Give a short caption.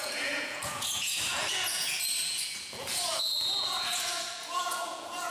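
Sounds of a basketball game in a gym: the ball bouncing on the hardwood floor, players' voices calling out, and brief high sneaker squeaks, all echoing in the hall.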